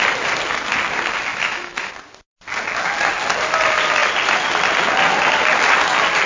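Crowd applauding steadily, as a dense clatter of many hands. It fades and cuts out abruptly just before two and a half seconds in, then starts again at full level.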